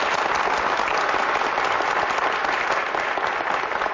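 A large audience applauding, many hands clapping at once in a steady, dense patter.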